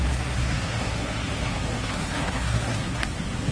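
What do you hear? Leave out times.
Jeep Wrangler Unlimited's 4.0-litre straight-six engine running at low crawling speed as the Jeep climbs over a granite rock.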